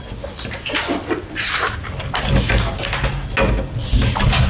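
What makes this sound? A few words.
cabinet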